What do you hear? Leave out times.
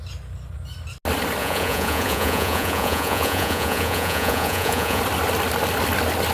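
Field ambience with scattered bird chirps over a low hum.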